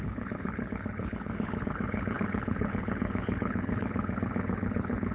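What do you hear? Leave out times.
A ferry's engine running steadily under way: a constant low drone with a rushing noise over it.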